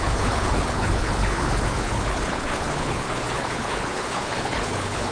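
Steady rush of a river running fast over rocks and through rapids.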